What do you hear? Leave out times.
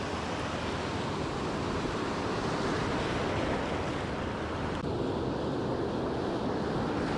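Ocean surf breaking and washing up over the sand in a steady rush.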